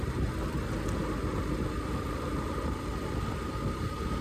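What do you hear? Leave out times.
A Yamaha motorcycle being ridden at about 40 km/h, its engine and road noise mixed with wind rushing over the microphone, steady throughout.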